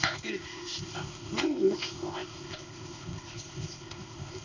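Plastic spatula stirring and scraping fried rice around a hot nonstick pan, with a light sizzle as the rice reheats. Short scrapes come every second or so, the loudest about one and a half seconds in.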